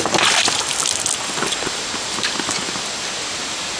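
Close clicks and rustling from handling in a small boat, bunched in the first second and a half, then one sharp click about two and a half seconds in, over a steady faint hiss.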